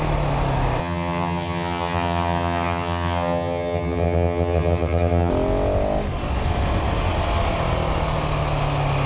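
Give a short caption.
KTM 690 SMC R's LC4 single-cylinder engine, heard onboard. It revs up and drops back again and again.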